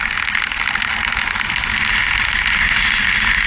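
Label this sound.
wind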